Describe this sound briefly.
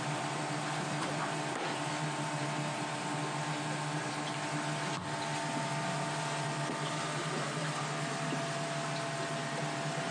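Steady mechanical hum of kitchen equipment, a drone with several fixed tones over a hiss.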